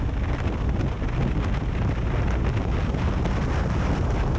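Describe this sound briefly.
Steady, loud wind noise buffeting the microphone of a motorcycle travelling at road speed, over the low rumble of the bike and its tyres on the road.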